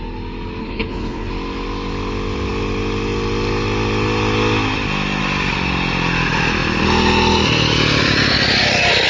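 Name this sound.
mini bike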